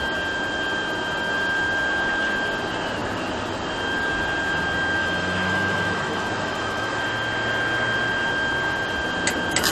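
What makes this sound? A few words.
MIG welder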